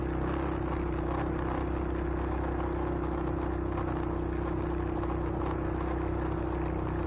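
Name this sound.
vehicle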